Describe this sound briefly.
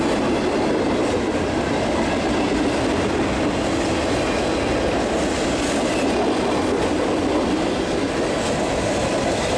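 Freight cars of a manifest train rolling past: a steady rumble of steel wheels on the rails, with the repeated clack of wheels over rail joints.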